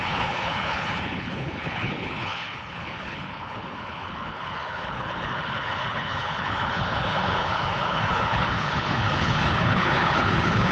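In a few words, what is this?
jet engine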